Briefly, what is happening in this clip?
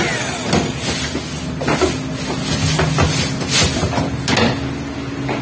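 Power drill run in several short bursts, its motor whining up to speed and winding down after each.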